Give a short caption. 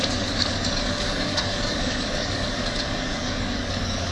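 Caterpillar 320D excavator's diesel engine running steadily while it loads laterite into a dump truck, with a few scattered knocks and crunches of the bucket and the soil going into the truck bed.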